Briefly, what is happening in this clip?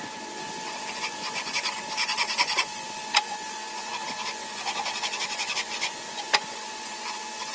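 A woodworking machine's spinning circular blade running.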